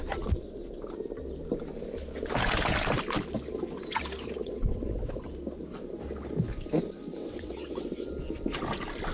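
Scattered knocks and water noise around a small boat on the river, with one louder splash-like rush about two and a half seconds in.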